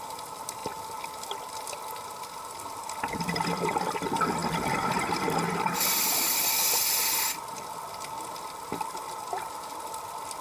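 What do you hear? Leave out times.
Scuba diver breathing through a regulator, heard underwater.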